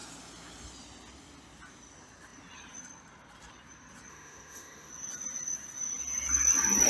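A car passing on a wet, slushy road: the tyre hiss builds over the last couple of seconds and peaks near the end as it goes by. A thin, high, steady whine is heard with it, loudest as the car passes.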